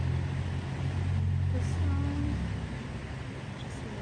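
A heavy truck's engine running close by: a low, steady rumble, loudest in the first two and a half seconds, then easing off. Faint voices come through over it.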